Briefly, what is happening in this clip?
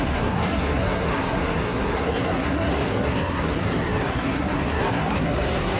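Enclosed autorack cars of a long freight train rolling past: a steady rumble of steel wheels on the rails.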